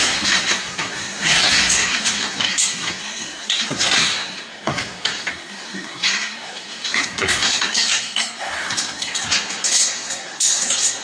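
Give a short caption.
Irregular metallic clanks and knocks from a steel hoof-trimming chute as a cow shifts and steps on its grated platform.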